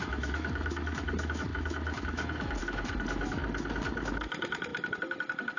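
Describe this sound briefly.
Single-cylinder diesel engines of two-wheel walking tractors running steadily under load while hauling rice-sack trailers through deep mud, a fast, even chugging.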